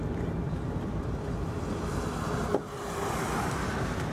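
Steady low rumble of wind buffeting the microphone at an open car window, with the car's own rumble under it. A single sharp click comes just before three seconds in, and a gust of hiss swells briefly around it.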